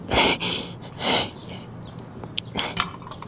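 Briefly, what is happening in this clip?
Handling noises: a few short rustling bursts.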